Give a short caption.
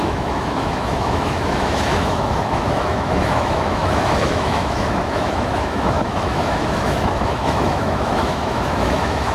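Duranto Express train running steadily over a steel truss bridge, heard from aboard: a continuous rumble with wheels clattering on the rails.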